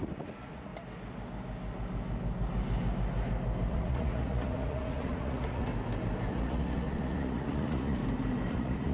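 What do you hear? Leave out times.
Diesel train passing through a station: its engine runs loud and deep as it comes by.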